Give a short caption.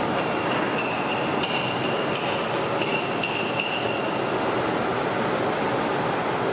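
Plastic string (sutli) making plant running: a steady machine noise.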